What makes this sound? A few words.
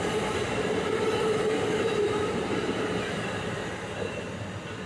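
passenger train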